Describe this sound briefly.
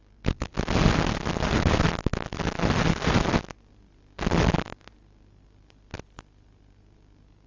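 Loud static hiss from an analog FPV video link, cutting in and out abruptly.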